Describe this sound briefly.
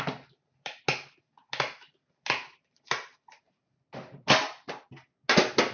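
A dozen or so sharp, irregular clicks and knocks as a small box of hockey cards is opened and handled.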